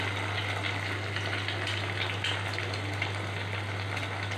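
Whole eggs frying in hot oil with sliced onions in an aluminium kadai: a steady sizzle, with a sharp tap at the start and another about two and a half seconds in.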